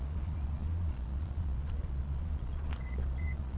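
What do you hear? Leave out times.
Steady low rumble of distant road traffic.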